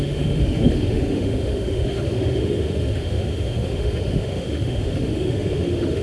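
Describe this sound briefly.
A steady low rumble, with a thin, steady high tone running above it.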